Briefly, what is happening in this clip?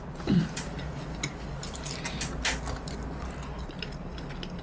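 Close-miked chewing of nigiri sushi: soft wet mouth sounds and small sharp clicks throughout.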